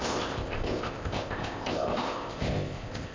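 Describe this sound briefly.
Footsteps of several people running along a hard terrazzo floor: a quick, irregular patter of footfalls with some louder thuds.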